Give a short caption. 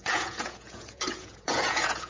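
A perforated steel spoon scraping and clinking against a metal pressure cooker pot as thick vegetable kurma is stirred to mix in the spice powder. There are several separate strokes.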